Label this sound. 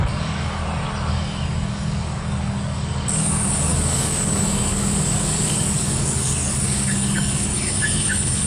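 insects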